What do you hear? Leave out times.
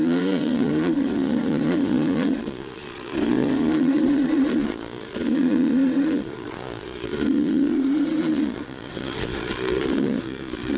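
Off-road dirt bike engine under hard, constantly changing throttle, the revs rising and falling.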